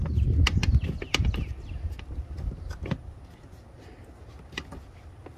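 Hard plastic clicks and knocks of an engine air filter housing and its sensor connector being worked into place, about half a dozen scattered sharp clicks, with a low rumble in the first two seconds.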